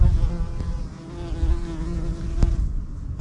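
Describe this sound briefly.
Bumblebee buzzing in flight close to the microphone, its drone wavering slightly in pitch and fading back before returning.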